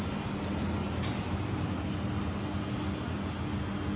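Engine-driven end-suction fire pump set running at a steady speed, a constant low machine hum that holds one pitch throughout.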